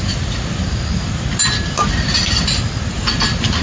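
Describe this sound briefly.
A few sharp, light clinks with a brief ring.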